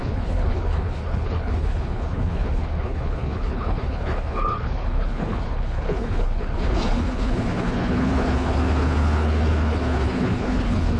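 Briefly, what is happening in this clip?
MSRTC bus under way, heard from the driver's cab: a steady low engine and road rumble.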